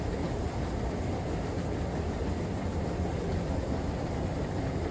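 Schindler 9700 escalator running, heard from on the moving steps: a steady mechanical rumble with a constant low hum.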